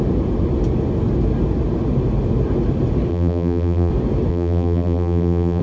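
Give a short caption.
Steady in-flight cabin noise inside a Boeing 717-200: an even, low rush of airflow and its two rear-mounted Rolls-Royce BR715 turbofan engines, with a faint low hum.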